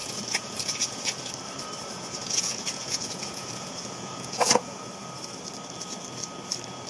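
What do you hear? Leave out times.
Soft handling sounds of bread dough being stretched, pressed and divided on a glass board, with faint tapping and rustling of gloved hands. Three short sharp knocks against the board.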